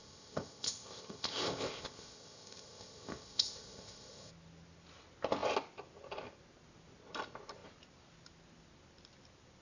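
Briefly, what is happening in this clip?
Plastic clone-LEGO bricks and Technic parts being handled and snapped together: scattered sharp clicks with short rustling, clattering flurries of pieces.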